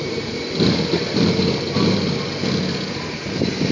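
2005 Harley-Davidson FLHT's Twin Cam 88 V-twin running under way as the bike rides off, the engine sound slowly fading with distance.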